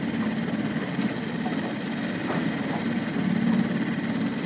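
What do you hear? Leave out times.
A steady, even rumble like an idling engine, with a few faint clicks.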